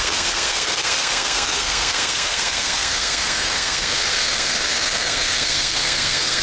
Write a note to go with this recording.
Traffic Sound, In the small mountain next to the waterfall, Sony PCM D50